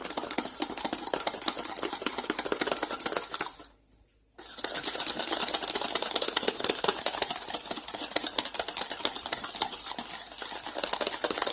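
Hand wire whisk beating a wet butter, sugar and egg batter in a stainless steel bowl: a fast, steady clatter of wires scraping and ticking against the metal. It stops briefly about three and a half seconds in, then carries on.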